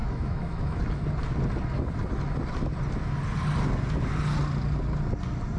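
Road and wind noise from riding an open electric trike along a town street. A motorcycle tricycle's engine passes close, swelling to its loudest about four seconds in and fading soon after five.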